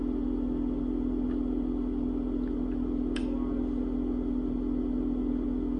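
A steady low hum, with two brief faint clicks, one a little past halfway and one near the end, from the mouth licking a roller-ball liquid candy.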